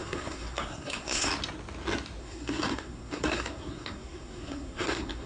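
Good Health avocado oil potato chips crunching as they are chewed, in a run of sharp, irregular crunches, with the chip bag crinkling as a hand reaches into it. The loudest crackle comes about a second in.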